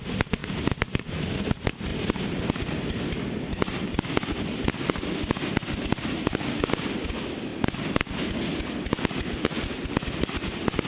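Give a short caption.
Fireworks display grand finale.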